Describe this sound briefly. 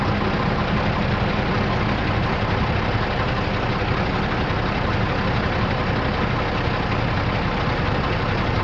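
International DT466 7.6-litre inline-six turbo diesel engine of a 1996 International 4900 truck idling steadily.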